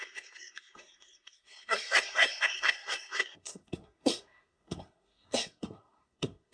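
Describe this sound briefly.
A person laughing.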